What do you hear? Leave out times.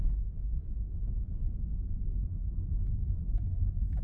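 Van's engine and road rumble heard from inside the cabin while driving slowly, with a few small rattles.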